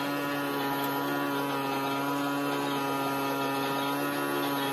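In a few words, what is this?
toy washing machine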